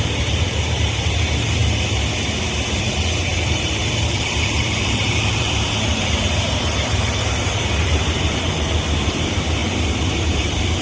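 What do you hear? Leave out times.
Steady mechanical noise, like fans or machinery running, with a deep low rumble and a hiss.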